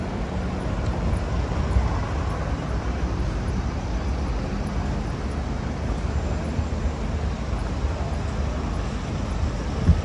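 Steady street traffic: an even, low rumble of passing vehicles with no single car standing out.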